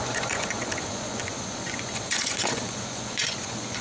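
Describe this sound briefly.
Scattered light clicks and taps of metal tweezers and hands on a plastic Xyron sticker maker as small paper pieces are pushed into it.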